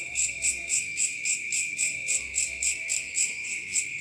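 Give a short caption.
Night insects calling: a steady, unbroken high trill.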